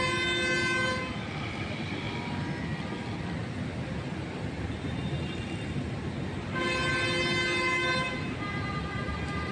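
Steady background din with two long, sustained horn tones: one lasting about a second at the start, the other under two seconds, about seven seconds in.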